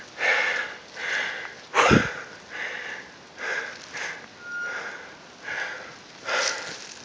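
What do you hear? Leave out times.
A person panting hard.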